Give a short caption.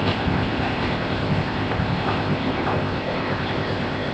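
A long freight train's open-top wagons rolling past on steel rails, their wheels making a steady, unbroken running noise.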